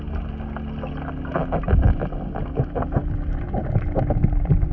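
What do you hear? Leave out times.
Muffled underwater thumps, knocks and scraping as a diver's gloved hands grab crayfish against a rock, heard through an underwater camera housing over a steady low hum.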